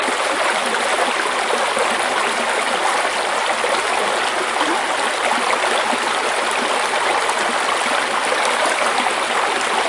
種瓜坑溪, 埔里鎮成功里 - Flow
Flow, The upper reaches of the river
Zoom H2n MS+XY